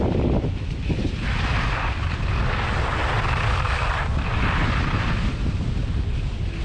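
Wind buffeting an action camera's microphone during a ski descent: a constant low rumble. Above it, skis hiss over packed snow, swelling twice.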